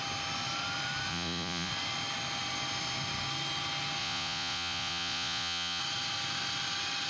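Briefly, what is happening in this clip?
Learjet 45's turbofan engines starting: a steady high turbine whine.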